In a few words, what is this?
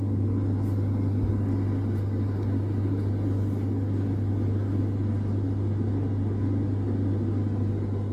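dishwasher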